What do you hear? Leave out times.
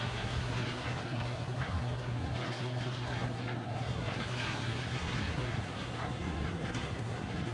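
Kubota SVL95 compact track loader's diesel engine running hard while its hydraulic CID 60-inch disc mulcher spins and grinds brush and small trees into chips, a dense steady din with a low engine hum beneath.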